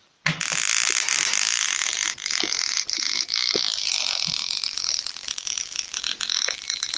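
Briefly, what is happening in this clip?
High-voltage discharge crackling and hissing at the electrodes of a homemade ozonator.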